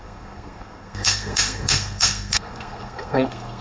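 Five sharp clicks in quick, even succession, about three a second, over a faint low hum.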